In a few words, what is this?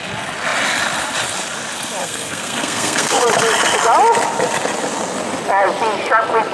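ski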